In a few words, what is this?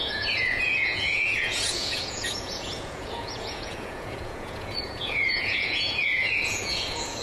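bird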